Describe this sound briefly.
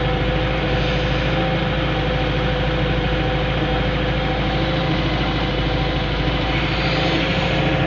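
Car engine running at a fast, steady cold idle.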